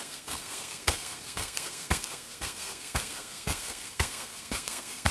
Sound effects > Human sounds and actions
footsteps, carpet, fast walk
walking, footsteps, carpet, foley